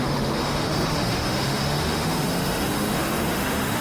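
Sound-design effect of a deep, grinding rumble, the eerie grumbling sound in the story, with thin high whining tones above it; about halfway through, higher tones join as the sound climbs in pitch.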